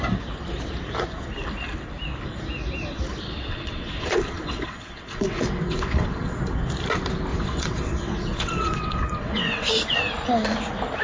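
Dishes and serving utensils knocking and clinking as food is served at a table: a few scattered single knocks, the loudest near the end, over low voices.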